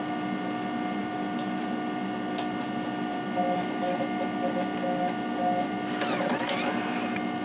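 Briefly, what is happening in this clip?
Compact Macintosh SE running, with a steady electrical and fan hum of several fixed pitches and an on-and-off whirring tone from its drives as disks are read.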